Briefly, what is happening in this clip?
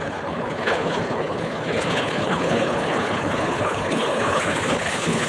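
Several vintage farm tractor engines idling together, a loud, steady running.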